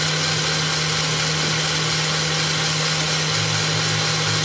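Electric stand mixer running steadily at high speed, its wire whisk beating egg whites and sugar in a stainless steel bowl into meringue that is nearing soft peaks.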